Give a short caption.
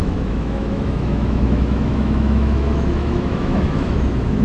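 Volvo B7RLE bus's six-cylinder diesel engine running with a deep rumble through its ZF automatic gearbox.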